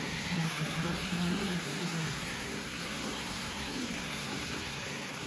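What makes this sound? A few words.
room noise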